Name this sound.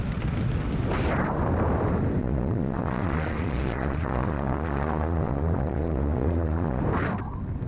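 wind noise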